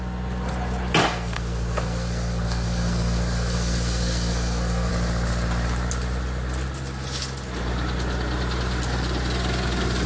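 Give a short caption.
Mini excavator's diesel engine running steadily under load as its boom pushes over a tree, with a few sharp cracks.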